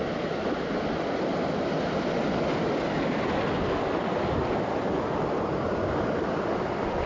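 Steady rushing of river rapids around a canoe running a swift, starting abruptly after a brief silence near the start.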